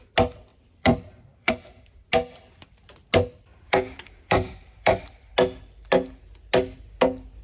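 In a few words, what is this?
hand tool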